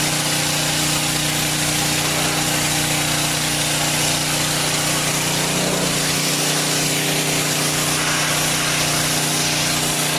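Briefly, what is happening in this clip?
Ferrex petrol pressure washer running steadily, its small petrol engine humming under the hiss of the high-pressure spray on concrete.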